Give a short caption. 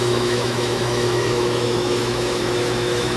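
BISSELL SpinWave spin mop running, its two coarse scrubbing pads spinning over wet, soap-sudsed deck boards: a steady motor hum.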